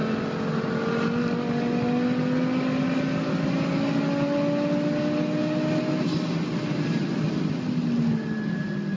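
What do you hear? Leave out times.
Turbocharged Audi 90 quattro 20v inline-five engine heard from inside the car, accelerating hard.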